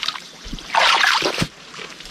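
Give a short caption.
Irregular rustling and crackling of branches and leaves, with scattered clicks, as someone works through brush at a tree.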